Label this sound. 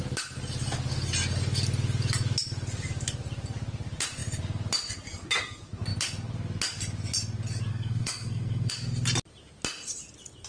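anvil strikes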